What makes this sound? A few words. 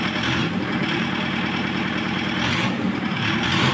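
diesel engine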